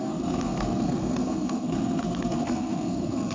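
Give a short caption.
Wind rushing over the microphone of a camera on a moving bicycle, with tyre and road rumble.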